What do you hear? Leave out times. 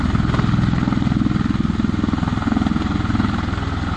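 V-22 Osprey tiltrotor flying low in helicopter mode.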